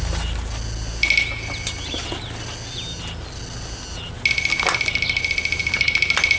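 A bird's rapid trill on one high pitch: a short burst about a second in, then a longer trill of about two seconds near the end. Under it runs a low steady rumble, and a few sharp knocks sound during the longer trill.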